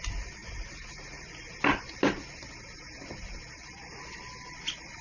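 Tarot cards being handled and laid down on a table: two sharp taps about half a second apart near the middle, with softer handling thumps in the first second.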